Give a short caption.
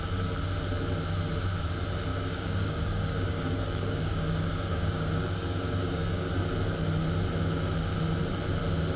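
Motors and propellers of a small remote-controlled aircraft, heard from the camera mounted on it, running steadily as it climbs and flies.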